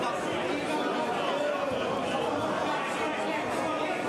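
Crowd of spectators chattering in a large sports hall, many voices talking over one another at a steady level.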